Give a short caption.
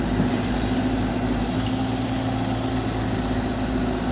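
Cat 313 tracked excavator's diesel engine running steadily while it works its hydraulics through a dig, swing and dump cycle.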